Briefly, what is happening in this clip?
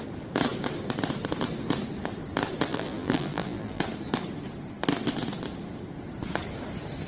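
A dense fireworks barrage: aerial shells and firecrackers bang and crackle in rapid, continuous succession.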